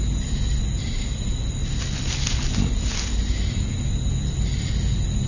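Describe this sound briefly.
Night-time field ambience: crickets and other insects keep up a steady, high-pitched chirring over a low rumble.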